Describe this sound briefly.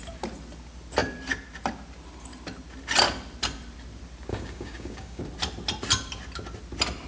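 Quick hammer taps on a Yamaha XS400 engine casting, struck where it is braced by webs.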